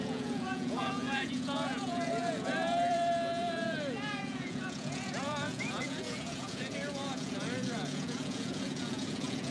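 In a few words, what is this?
car engine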